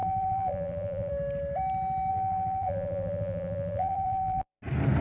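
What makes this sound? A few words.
level crossing alarm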